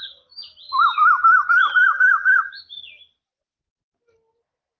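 Birds singing close by: a quick run of repeated warbling notes, about four a second, with higher sweeping whistled calls over it. It comes in two bursts, breaks off briefly about half a second in, and stops about three seconds in.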